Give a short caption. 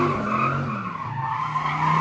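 Dodge Ram SRT-10's 8.3-litre V10 revving up and down as the truck spins donuts on concrete.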